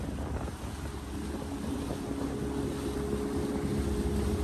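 Motorboat engine running steadily under way, a constant low hum with wind buffeting the microphone.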